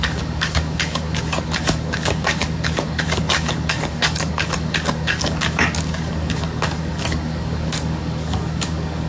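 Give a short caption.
A glossy gold-edged tarot deck being shuffled by hand: a fast, uneven patter of card clicks and flicks, with a few louder knocks.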